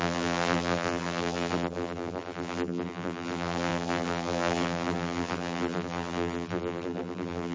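Floodwater pouring out of a dam and churning into whitewater below: a steady, loud rush of turbulent water.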